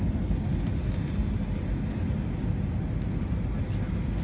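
Airbus A320 in flight, heard from inside the passenger cabin: a steady, loud, low rumble of engine and airflow noise with a faint constant hum.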